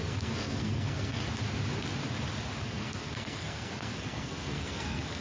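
Steady rain falling through woodland trees, with scattered sharp drips from the leaves over a low rumble.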